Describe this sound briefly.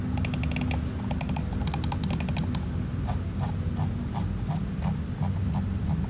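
Scroll wheel of a ROCCAT Pure Air wireless gaming mouse being rolled, giving quick runs of light ticks through most of the stretch.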